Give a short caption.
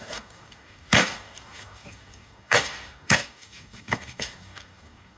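Cleaver chopping through raw chicken: four sharp chops, the last two close together, with quieter knife cuts and scraping between them.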